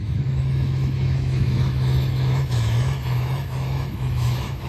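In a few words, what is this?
tractor engine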